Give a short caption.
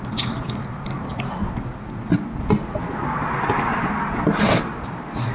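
Fingers peeling the shell off a balut (boiled fertilised duck egg): scattered small cracks and clicks of breaking eggshell.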